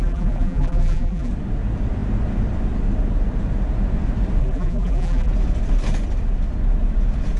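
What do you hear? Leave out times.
Steady low road and engine rumble of a moving car heard inside its cabin, with a few faint clicks here and there.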